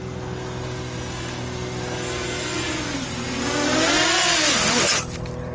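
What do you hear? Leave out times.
Walkera F210 racing quadcopter's four brushless motors and propellers whining.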